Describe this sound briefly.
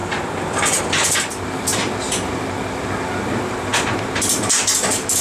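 McLaren P1's 3.8-litre twin-turbo V8 idling with a steady low note while the car creeps slowly up the ramp into a transporter trailer. Frequent sharp metallic clicks and clanks sound over it, in clusters.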